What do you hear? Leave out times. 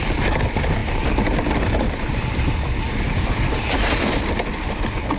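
Mountain bike rolling over a rough dirt trail: continuous rattling of the bike and tyre noise, with steady wind rush on the microphone.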